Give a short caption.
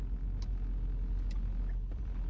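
Car driving, heard from inside the cabin: a steady low rumble of engine and road noise, with a few scattered light ticks.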